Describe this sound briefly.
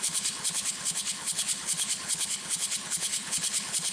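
Ford 2.0 TDCi four-cylinder diesel engine cranked on its starter motor, with quick, even pulses of the compression strokes; it starts abruptly. The engine is being turned over for a compression test of the third cylinder, which reads 28 kg/cm².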